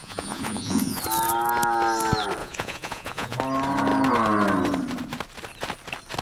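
Cattle mooing twice: a call lasting about a second, then a longer one that drops in pitch at its end. Short crackling clicks of cows cropping and chewing fresh-cut grass run around the calls.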